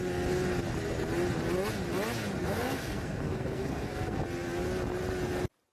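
Snowmobile engine running, its pitch swinging up and down as the throttle is worked a couple of times, then cutting off abruptly near the end.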